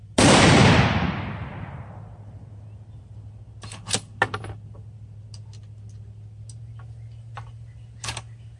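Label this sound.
rifle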